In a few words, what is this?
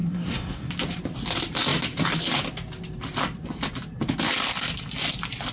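cardboard box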